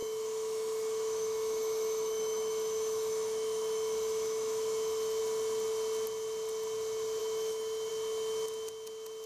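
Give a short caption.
Bee vacuum running steadily as it sucks honeybees off a swarm's comb: a constant motor hum with a fainter high whine, dipping slightly in level a couple of times.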